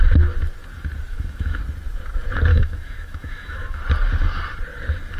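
Skis sliding and turning through snow, with wind buffeting the microphone as a low rumble and a couple of thumps, about half a second in and again near the middle.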